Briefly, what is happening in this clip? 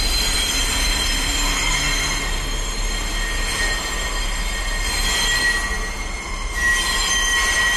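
New York City subway train braking, its wheels squealing against the rails in several sustained high tones over a steady rumble.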